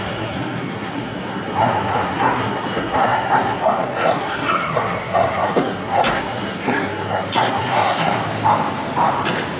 Cra., Bogotá, Colombia - Residential complex park in Suba, Bogota.
Recorded in the park of a residence. Wind sounds, traffic (motors, horns, buses) with construction sound (hammers, construction machinery in locative arrangements) in the background. also sounds of children and dogs.